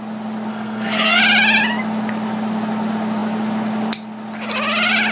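Tabby cat giving two rising, squeaky meows, each about a second long and some three seconds apart, over a steady low hum.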